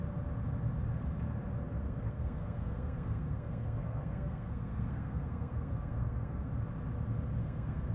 Soundscapes > Urban
AMBNaut-Summer Fort Morgan Ferry near Bow Afternoon with Passengers QCF Gulf Shores Alabama Zoom H1n
Bow of the Ferry between Dauphin Island and Fort Morgan, Alabama. Summer late afternoon, engines, passengers, seagulls, wind.
field-recording, seagulls, ferry, passengers, ship